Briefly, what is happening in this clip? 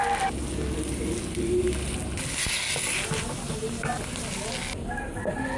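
Glutinous rice in coconut milk sizzling in a stainless steel pan while a wooden spatula stirs and scrapes it, with a few sharp taps of the spatula on the pan.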